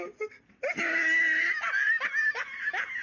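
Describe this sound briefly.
Loud, high-pitched laughter.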